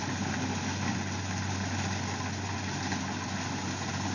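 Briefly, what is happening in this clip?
Kubota combine harvester running steadily as it harvests standing corn: a deep, even engine hum under the noise of its working machinery.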